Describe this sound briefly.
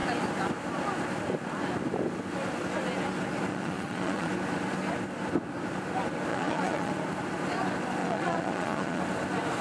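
Passenger ferry's engine running with a steady drone, mixed with wind on the microphone and water rushing past the hull, under the chatter of passengers on deck.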